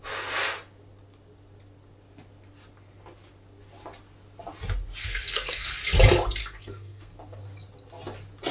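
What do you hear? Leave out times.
Water running in two spells.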